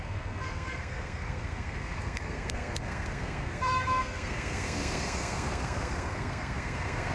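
Honda Vision scooter riding in city traffic: a steady low rumble of engine and road, with two short horn beeps, a faint one about half a second in and a louder one about four seconds in.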